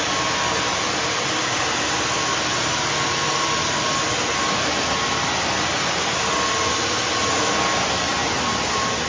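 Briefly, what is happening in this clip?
Dyson V15 Outsize cordless stick vacuum running steadily with its laser fluffy floor head, sucking up glitter and debris from a hard laminate floor. A thin high-pitched whine rides over the motor's steady rush of air.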